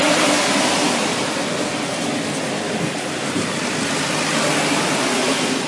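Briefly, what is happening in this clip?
Passenger train rolling past close by: a loud, steady rumble of wheels on rails with a few sharp clacks.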